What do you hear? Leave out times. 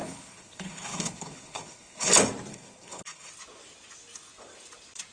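Handling noises of a replacement brake master cylinder being picked up and handled.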